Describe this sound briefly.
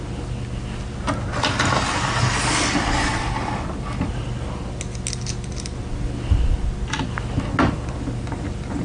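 Screws being driven with a hand screwdriver into a 3D-printed plastic clock frame: scattered clicks and light rattles of the plastic parts and gears.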